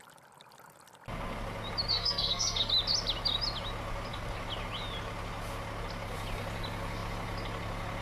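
A steady low engine hum, like an idling truck, starts abruptly about a second in and runs on unchanged. A bird chirps a quick string of high notes for about two seconds soon after it starts.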